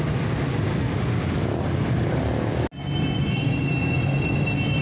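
Busy street noise with a steady rumble of traffic and engines. It cuts out for a moment about three seconds in, then returns with a steady high whine on top.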